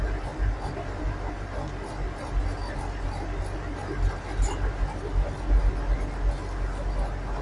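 Low, uneven rumble of a truck's engine and road noise heard inside the cab as it pulls slowly up a steep climb, with small scattered rattles and ticks.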